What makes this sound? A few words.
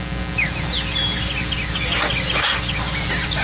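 rooster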